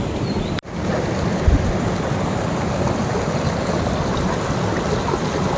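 Steady rush of water from a fast mountain stream falling over rocks. It drops out for an instant about half a second in.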